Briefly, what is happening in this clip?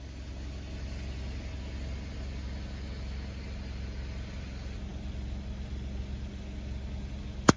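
Car tyre rolling onto and crushing rubber balls.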